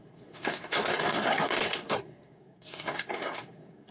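A paper letter being unfolded and handled, rustling and crackling in a loud burst of about a second and a half, then a quieter rustle about three seconds in.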